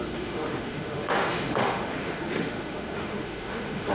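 Two sharp claps, about half a second apart, over the low background of a large hall.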